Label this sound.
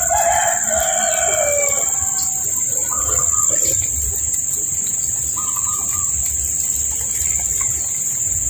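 rooster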